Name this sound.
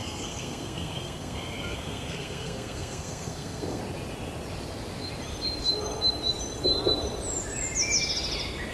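woodpecker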